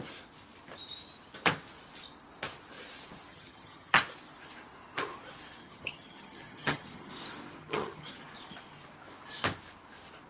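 Sharp slaps and thumps from a man doing burpees with mule kicks on patio paving, about one every second or so, with faint bird chirps early on.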